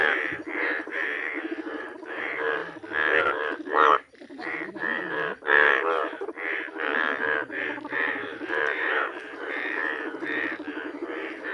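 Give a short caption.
A breeding chorus of male Indian bullfrogs calling together.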